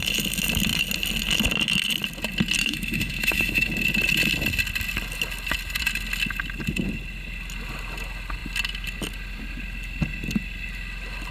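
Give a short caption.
Underwater recording of a 3-inch gold dredge's suction nozzle drawing in gravel: stones clatter and knock irregularly into the nozzle and hose over a steady drone from the dredge.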